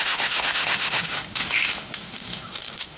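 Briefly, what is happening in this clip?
Quick, even back-and-forth rasping strokes on a green wooden stick, in two runs, with a few sharp, loud knocks or snaps between them; faint rustling in dry leaves before and after.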